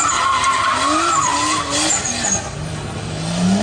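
Car drifting in circles with its tyres squealing in a wavering high note while the engine revs climb and drop again and again, ending in a long climb in revs near the end.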